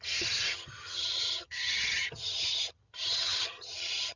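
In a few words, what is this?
owl chick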